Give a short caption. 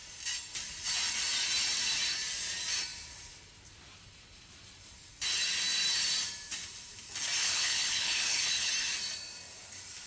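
Loaded rock hopper cars rolling past on steel wheels.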